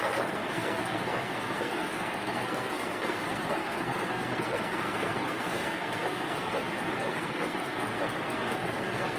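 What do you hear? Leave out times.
Steady background noise throughout, with two brief rustles of printed paper sheets being handled.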